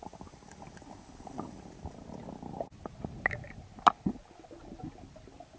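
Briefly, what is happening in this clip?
Muffled underwater sound through an action camera's waterproof housing during a freedive: a low murky rumble with scattered clicks and knocks.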